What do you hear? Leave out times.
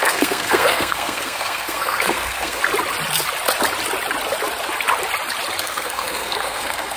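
Shallow creek running over stones, a steady rushing hiss, with scattered clicks and knocks of footsteps along the rocky bank.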